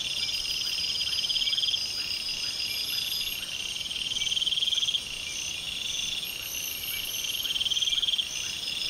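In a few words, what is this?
insects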